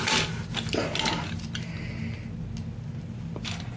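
Plastic clacks and clicks of a Transformers Generations Sandstorm action figure being handled and repositioned. Two sharp clacks come at the start, followed by a few lighter clicks.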